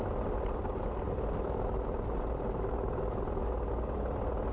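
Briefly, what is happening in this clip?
Yamaha WR250 dirt bike's single-cylinder four-stroke engine running steadily under a heavy low rumble, with a constant engine note and no breaks.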